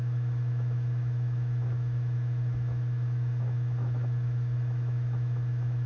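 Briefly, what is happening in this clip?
Steady low electrical hum.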